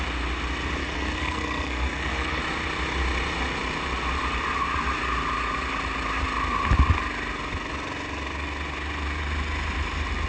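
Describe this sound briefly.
Go-kart's small engine running steadily under way, heard from on board, with a heavy low rumble.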